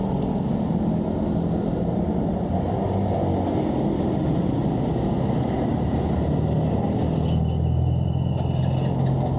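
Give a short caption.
Motorcycle engines running in busy street traffic, a steady loud mix of engine noise.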